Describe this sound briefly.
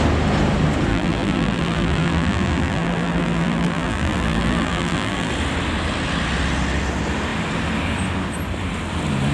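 Road traffic.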